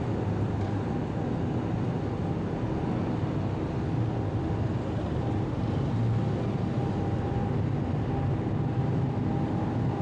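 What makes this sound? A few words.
escalator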